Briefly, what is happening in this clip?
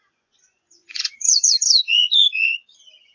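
Brown-chested jungle flycatcher singing.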